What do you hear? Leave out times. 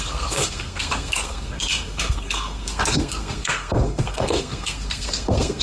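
Close-up eating sounds: hot and sour sweet-potato noodles (suan la fen) slurped from a paper cup, mixed with chewing.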